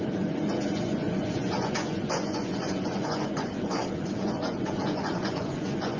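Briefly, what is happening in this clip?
Gas wok burners running steadily while a metal ladle clanks and scrapes against a steel wok in irregular strokes as noodles are stir-fried.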